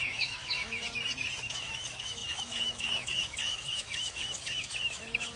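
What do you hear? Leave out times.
Nestling songbirds begging in the nest, a continuous chorus of rapid, wavering high-pitched cheeping as the parent feeds them.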